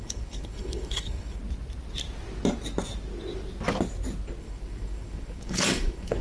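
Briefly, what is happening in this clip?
Small clicks and taps of plastic toy figures being handled and set down on a table.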